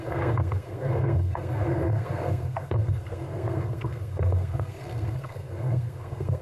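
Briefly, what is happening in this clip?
Choppy sea water rushing and splashing along a surfski's hull as it runs downwind, with frequent irregular splashes from paddle strokes and chop over a steady low rumble.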